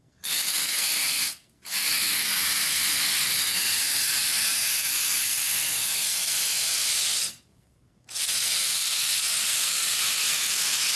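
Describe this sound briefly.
Aerosol spray can spraying black coating.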